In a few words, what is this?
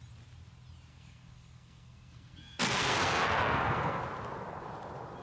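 shotgun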